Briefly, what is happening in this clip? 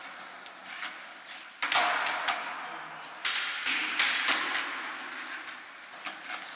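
Skateboards rolling on a smooth concrete floor, with about seven sharp clacks of boards popping and landing flatground flip tricks, each one echoing off the concrete walls and ceiling.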